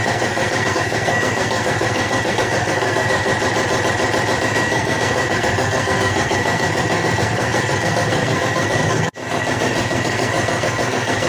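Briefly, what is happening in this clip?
Yamaha TZM 150's two-stroke single-cylinder engine idling steadily on a test run of the nearly finished rebuild, to check its cooling and wiring.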